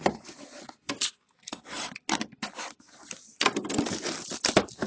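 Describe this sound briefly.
Small cardboard trading-card boxes being handled on a table: a run of scratchy scrapes, slides and light knocks as the boxes are moved.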